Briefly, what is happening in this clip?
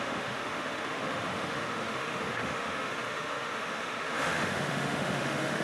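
Massey Ferguson 3075 tractor's turbocharged Perkins engine pulling a three-furrow plough through light soil, running steadily under load.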